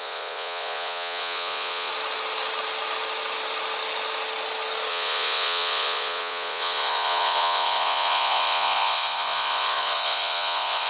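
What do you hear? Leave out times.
Electric angle grinder cutting into a block of stone: a loud, harsh grinding while the disc is under load.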